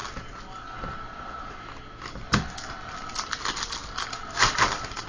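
Foil trading-card pack being torn open and its wrapper crinkling, as short sharp crackles and rustles. The loudest crackles come right at the start, about two seconds in, and around four seconds in.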